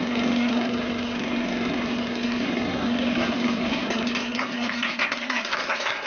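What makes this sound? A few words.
drone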